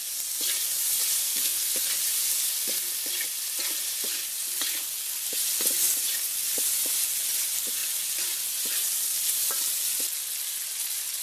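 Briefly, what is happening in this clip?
Chicken livers sizzling in a hot metal wok while a wooden spatula stirs them. The spatula knocks and scrapes against the pan in frequent short strokes.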